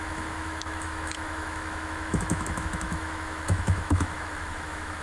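Computer keyboard keys clicking in two short flurries, about halfway through and again about a second and a half later, as a dimension value is typed in. A steady low electrical hum runs underneath.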